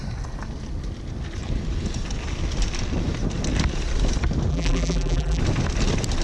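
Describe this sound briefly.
Wind buffeting a helmet camera's microphone while a downhill mountain bike runs fast over a rough dirt trail, its tyres crunching on gravel and the bike rattling and knocking over bumps.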